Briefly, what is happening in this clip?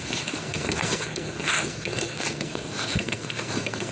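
Footsteps and rustling of people walking through grass and undergrowth.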